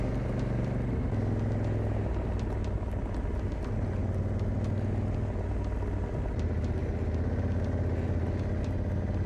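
Honda Africa Twin's parallel-twin engine running at a steady road speed under wind and road noise, its note shifting slightly about a second in and again about six and a half seconds in.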